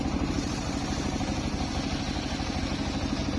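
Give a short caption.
Homemade circular sawmill ripping a waru log lengthwise, the spinning blade cutting steadily through the wood over a motor running under load.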